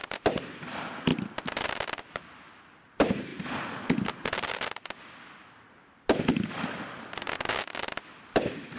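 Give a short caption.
Consumer multi-shot firework cake ('One Bad Mother-in-Law') firing its shots: repeated sharp bangs from aerial bursts, in volleys of several shots separated by brief lulls.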